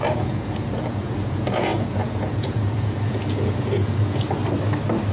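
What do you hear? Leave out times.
Eating sounds: chewing, and a handful of light clicks from a metal fork and spoon against a tray, over a steady low hum.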